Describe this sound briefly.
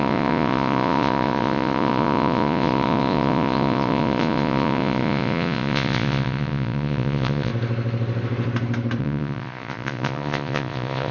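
Heritage diesel locomotive working under power, its engine note steady and growing louder as it approaches.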